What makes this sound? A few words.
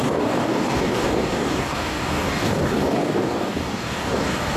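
tractor engine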